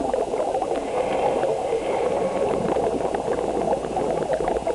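Steady bubbling, crackling underwater noise picked up by a camera in an underwater housing among scuba divers, with many small ticks throughout.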